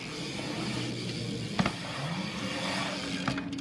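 BMX bike tyres rolling on skatepark concrete, a steady rumble with a faint rising hum, and a single sharp knock a little under two seconds in.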